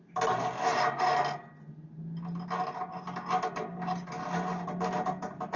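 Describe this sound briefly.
Metal lathe running steadily.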